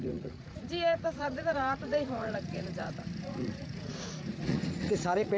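A person talking, with steady background noise in the pauses between phrases.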